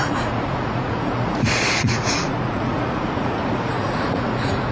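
A steady hiss of background ambience. About two seconds in there is a short breathy rush, like a sigh or gust, and a few soft clicks come near the end.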